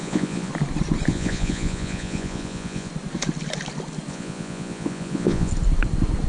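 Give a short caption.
Fast rhythmic ticking and rustling from rod, reel and kayak handling, with a few sharp clicks and knocks.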